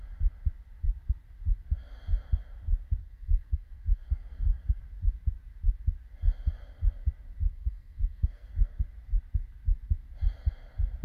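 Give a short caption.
A person's heartbeat, heard as a steady run of low thumps.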